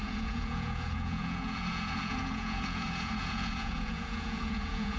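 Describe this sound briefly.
Side-by-side UTV engine running under way off-road, its pitch rising and falling with the throttle over a steady low rumble.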